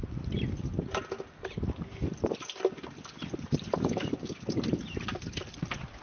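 Wet raw shark-meat pieces tipped from a steel tray into a large metal pan, sliding and dropping with many small, irregular knocks.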